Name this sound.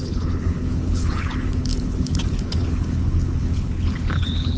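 hum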